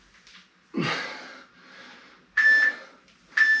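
Interval workout timer beeping a countdown: two short beeps at the same pitch, about a second apart, in the second half, marking the end of an interval. A heavy breath about a second in.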